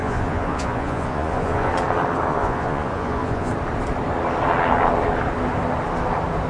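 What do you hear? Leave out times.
Steady outdoor drone of running engines with a constant low hum, and indistinct, far-off voices that rise and fall from time to time.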